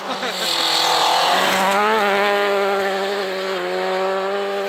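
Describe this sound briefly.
Rally cars on a snowy special stage driving past one after another, engines revving up and down through the gears.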